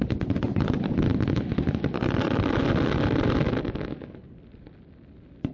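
Fireworks exploding in a rapid barrage of bangs and crackles that dies away about three and a half seconds in, followed by two single bangs near the end.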